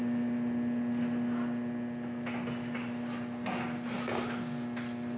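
Steady low electrical hum, with a few faint soft knocks and scuffs about halfway through.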